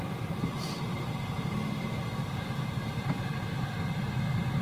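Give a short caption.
Car cabin noise while driving slowly in traffic: a steady low rumble of engine and tyres heard from inside the car.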